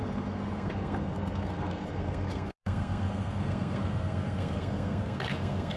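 A steady low hum with a fixed pitch, broken by a brief dropout about two and a half seconds in. A single sharp knock of the BMX bike on the concrete follows a little before the end.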